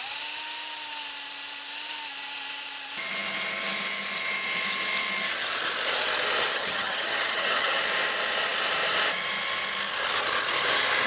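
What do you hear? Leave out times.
Angle grinder spinning up and sanding down the weld on a steel tube axle: a steady grinding noise with a thin high whine.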